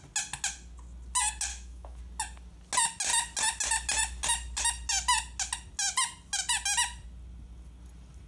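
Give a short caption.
Squeakers inside plush dog toys squeezed over and over by a German Pinscher puppy's bites.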